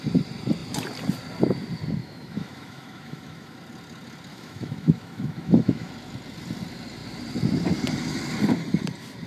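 Wind buffeting the microphone in irregular gusts, over the steady running of the stuck flatbed tow truck's engine.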